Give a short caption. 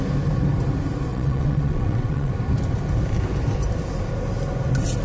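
Inside a moving car's cabin: steady low engine and tyre rumble as the car drives slowly.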